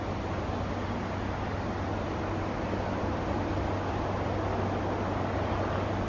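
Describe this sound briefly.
Wind on the microphone.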